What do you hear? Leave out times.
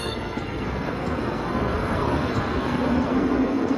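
St. Louis MetroLink light-rail train pulling into the station.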